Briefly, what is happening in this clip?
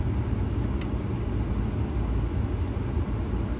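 Steady low rumble heard inside a car's cabin, with the car's engine idling in slow traffic.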